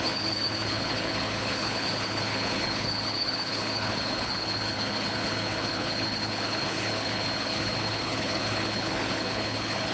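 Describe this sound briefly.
Steady industrial machinery noise from a hot coil spring winding line: a constant hiss over a low hum.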